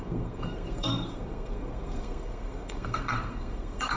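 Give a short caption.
China teacups and saucers clinking.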